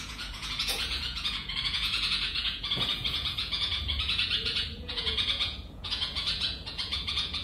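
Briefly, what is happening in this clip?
A newborn baby bird calling.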